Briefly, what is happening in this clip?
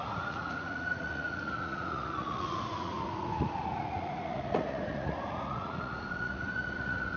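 Emergency vehicle siren in a slow wail: each cycle climbs quickly.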